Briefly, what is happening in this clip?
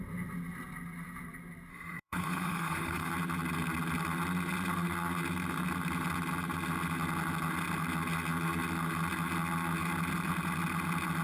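Outboard engines of a Coast Guard 29-foot Response Boat-Small II running at speed, mixed with the rush of wind and water past the hull.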